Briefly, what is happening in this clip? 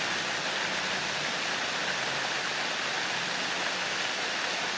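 Pond fountain jets spraying and splashing back into the water: a steady, unbroken rush of falling water.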